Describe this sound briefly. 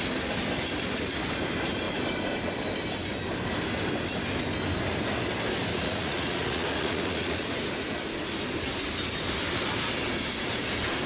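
Freight train cars rolling steadily past at close range: a continuous rumble of steel wheels on rail with repeated clickety-clack as the wheels cross rail joints.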